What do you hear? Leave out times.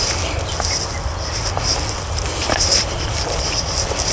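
Footsteps on a rocky path of loose stones through dry brush: irregular small crunches and clicks of stones and stems underfoot.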